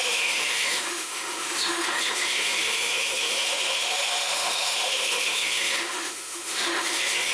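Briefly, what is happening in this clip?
A hollowing tool scrapes inside a log spinning on a wood lathe at about 425 rpm, refining the inner walls of a hollowed-log birdhouse.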